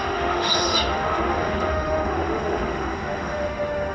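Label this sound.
bird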